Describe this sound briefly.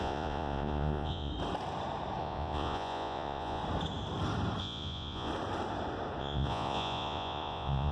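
A squash rally: repeated knocks of the ball off rackets and the court walls, with short high squeaks of court shoes on the floor, over a steady murmur of voices in the hall.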